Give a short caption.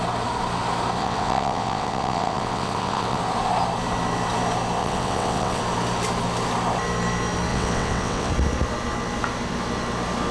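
Bingsu ice-shaving machine running with a steady motor hum as it shaves fine ice into a bowl.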